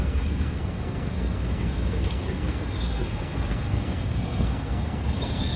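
Road traffic noise: a steady low rumble of passing vehicles.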